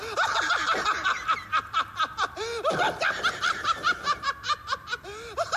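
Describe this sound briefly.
A man's high-pitched, rapid laughing.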